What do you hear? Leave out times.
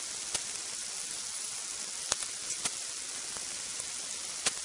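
Chopsticks and a ladle clinking against a metal bowl and cooking pot.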